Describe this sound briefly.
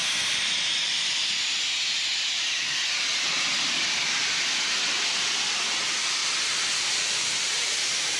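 NSW 38 class streamlined steam locomotive 3801 hissing loudly and steadily as it rolls slowly past, steam blasting from its open cylinder drain cocks low at the front.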